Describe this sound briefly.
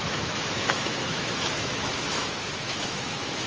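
Steady outdoor hiss of background noise.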